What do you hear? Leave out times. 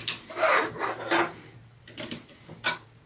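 Lock nuts being threaded onto the motor mount's threaded rods and tightened with a small wrench: a scatter of light metal clicks and scrapes.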